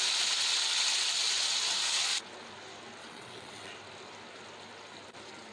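Chicken and Chinese potato pieces sizzling as they are stir-fried in oil in a pan. The loud hiss drops suddenly about two and a half seconds in to a quieter, steady sizzle.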